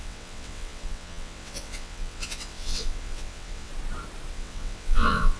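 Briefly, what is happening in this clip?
Scattered light clicks in a quiet room, some single and some in small clusters.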